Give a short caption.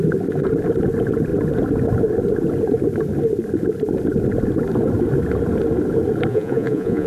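Underwater sound picked up through a camera's waterproof housing: a dense, muffled bubbling and crackling.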